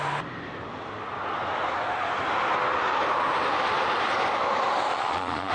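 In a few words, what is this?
electric car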